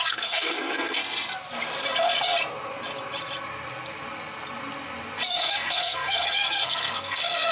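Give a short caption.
Gerber Aquasaver toilet being flushed.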